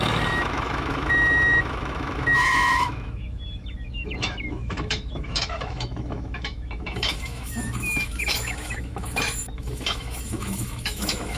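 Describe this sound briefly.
Light metallic clinks and rattles of a small chain and bolt being handled and fitted to a toy tractor's hitch rings, coming in irregular clusters.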